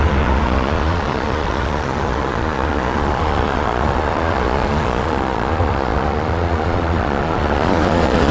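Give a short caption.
Road traffic on a city street.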